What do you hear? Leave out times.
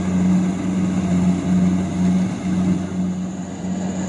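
Kubota DC-70 rice combine harvester working in the field: its diesel engine hums steadily under load while the cutter and threshing drum make a continuous rushing noise.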